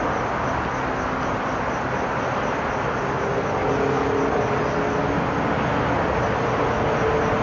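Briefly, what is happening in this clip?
Crickets chirping in a fast, even pulse over a steady low rumble with faint, slowly drifting hums.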